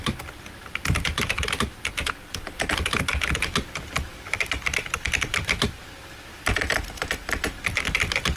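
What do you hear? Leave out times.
Fast two-handed typing on a 1989 Sejin Electron EAT-1010 keyboard with clicky Futaba MA switches and thick double-shot keycaps: a dense patter of sharp key clicks in runs, broken now and then by short pauses.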